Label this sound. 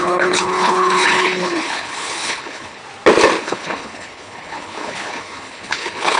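call and rustling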